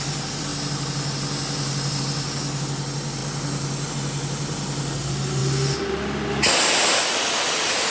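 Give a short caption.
Cummins diesel engine of a Doosan trailer-mounted air compressor running steadily.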